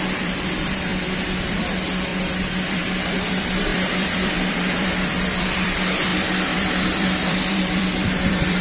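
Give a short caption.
Pressure washer running steadily, its motor and pump humming under the hiss of the spray.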